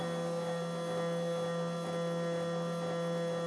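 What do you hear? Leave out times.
CNC milling machine spindle running at a steady pitch with a humming whine while an end mill cuts an aluminium part.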